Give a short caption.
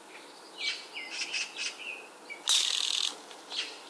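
Golf club striking a ball off the tee.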